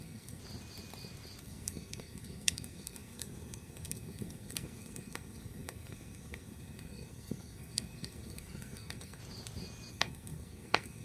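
Wood fire crackling in a fireplace: a low, soft rumble of burning logs with scattered small crackles and a few sharp pops. The loudest pop comes about three seconds in and two more come close together near the end.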